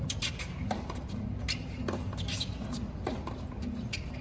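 Tennis rally heard from courtside: racket strings striking the ball about every 1.2 seconds, with lighter knocks between the hits, over a steady low stadium murmur.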